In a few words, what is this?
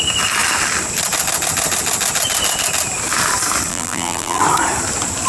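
insects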